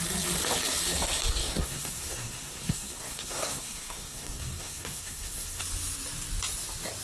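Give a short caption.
Freshwater eel fillets sizzling on a metal grill grate, with sharp clicks and scrapes of a spatula and tongs against the grate as the pieces are turned.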